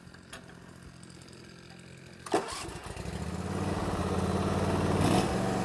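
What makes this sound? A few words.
lawn mower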